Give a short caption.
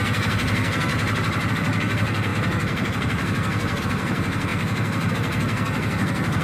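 Tour boat's engine running steadily, heard on board: a low, even drone with a fast regular throb.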